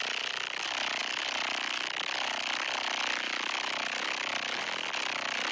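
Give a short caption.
Loud, steady, harsh buzzing rattle of a car's body panels and glass shaken by a very powerful stereo's bass.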